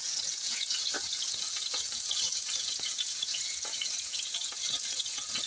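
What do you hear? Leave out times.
A seasoned steak sizzling in hot oil in a small frying pan, with a steady hiss and constant small crackling pops.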